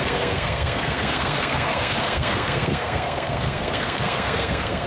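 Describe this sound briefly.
A boat engine idling with a steady low rumble and hum, under wind on the microphone and sea water sloshing.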